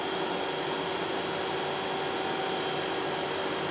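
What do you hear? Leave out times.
Steady background hum and hiss with a faint low tone, like room ventilation or an idle amplified speaker.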